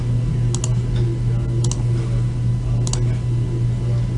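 A few short, sharp computer mouse clicks, roughly one a second, some in quick pairs, over a steady low hum.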